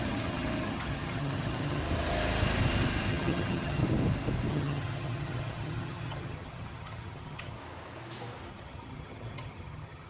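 Handling of tools and plastic packaging, then a steel hex key clicking in and against the bolts of a brush cutter's handlebar clamp as they are tightened, a few scattered clicks. A steady low hum runs underneath.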